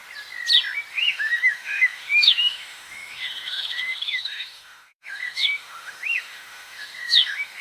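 Birds chirping: a high, falling call comes back every second or two, with shorter, lower chirps in between and a brief fast trill about three and a half seconds in. The sound cuts out for a moment just past halfway.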